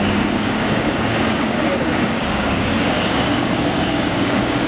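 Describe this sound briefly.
Heavy diesel truck engine running hard with a steady loud drone, as a loaded Fuso truck struggles to pull through deep mud.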